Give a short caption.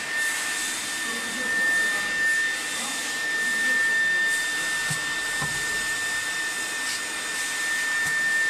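Mini CNC router's spindle motor running with a steady high whine over a hiss as the bit cuts into a wooden block.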